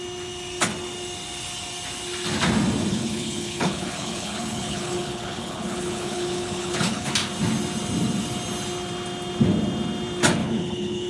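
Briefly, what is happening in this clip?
Vertical Pittsburgh seam closer running, its motor humming steadily as the closing head travels along the duct's Pittsburgh lock seam. Several sharp metallic clicks and knocks are spread through it.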